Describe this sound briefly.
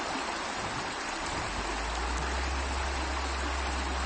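River water rushing steadily over shallow rapids.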